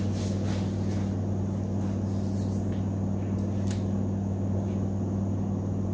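Room tone: a steady low electrical hum, with a few faint ticks.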